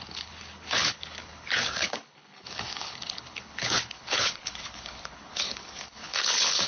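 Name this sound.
slime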